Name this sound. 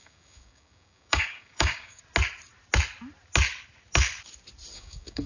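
wood chopping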